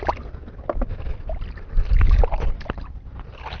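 Scattered light clicks and knocks of plastic toy trucks being gathered and handled, with water sloshing and a brief low rumble about two seconds in.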